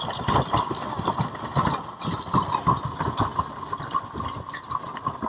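Horse-drawn covered wagon with iron wheels and its team moving over rough ground: a continual irregular clatter of knocks and clicks from the wagon and the horses' hooves.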